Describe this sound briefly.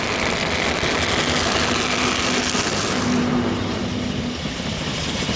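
Freightliner Class 90 electric locomotive hauling a container train, approaching and passing beneath.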